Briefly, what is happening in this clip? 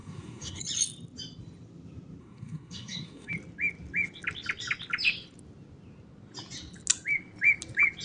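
Small birds chirping in repeated quick trills throughout.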